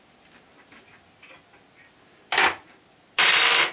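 Metal tools and parts clattering on a workbench: light handling clicks, a sharp clank about two and a half seconds in, then a louder rattling clatter with a ringing tone near the end.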